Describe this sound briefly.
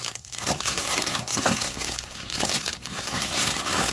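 Clear plastic bag crinkling as it is handled, the power supply and cord inside rustling, an irregular run of crackles.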